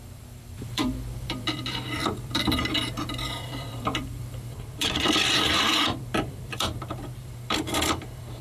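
Bicycle chain links clicking and rattling faintly as the chain is handled and bent around a steel sword blade, with a longer rattle around the middle and a few sharp single clicks after it.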